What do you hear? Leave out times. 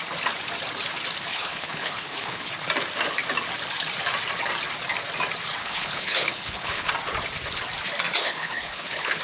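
Dishes being washed by hand in basins of water: steady splashing and trickling, with occasional sharp clinks of bowls and pots knocking together.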